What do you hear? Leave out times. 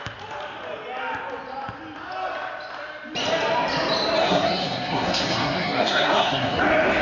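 Live game sound in a gymnasium: voices of players and spectators calling out.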